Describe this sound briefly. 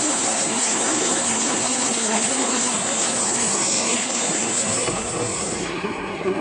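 Fast stream water rushing steadily against a fishing net held in the current.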